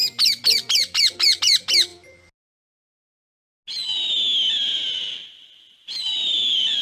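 A parrot squawking, a rapid run of about eight harsh calls at roughly four a second. After a short silence come two long, high eagle calls of about two seconds each, falling slightly in pitch.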